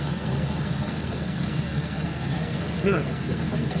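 Indistinct murmur of voices over a steady low hum.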